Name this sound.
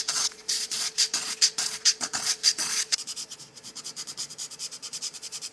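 sanding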